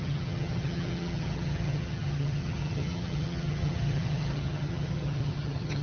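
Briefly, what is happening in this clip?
Outdoor ambience of a steady low rumble, with faint scattered voices from the assembled crowd of schoolchildren.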